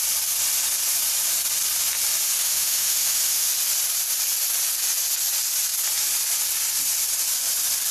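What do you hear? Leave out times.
Two ground-beef hamburger patties frying in a nonstick pan over a gas burner: a steady, high sizzle.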